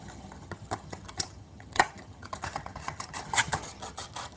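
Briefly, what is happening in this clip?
Craft knife cutting through paper-faced foam board, trimming the wingtip end caps flush with the wing.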